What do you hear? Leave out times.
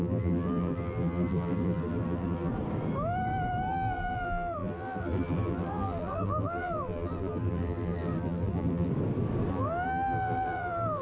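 Roller coaster train running along its track, a loud steady rumble.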